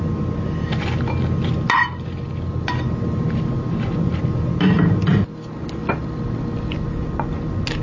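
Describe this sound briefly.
A run of grocery and kitchen handling sounds. It opens with scattered knocks as packages go into a shopping cart.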